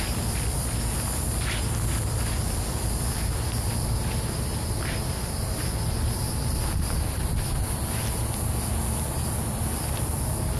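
Steady, high-pitched chorus of insects in a summer garden, with a few soft clicks now and then.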